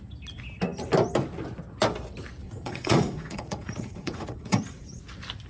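Handling knocks and clacks from a tractor's fuel cap, metal filler flap and plastic jerrycan: a few separate sharp knocks and clicks, the loudest about three seconds in.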